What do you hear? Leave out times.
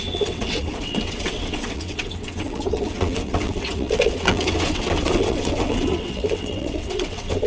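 Domestic pigeons cooing repeatedly in low, wavering calls.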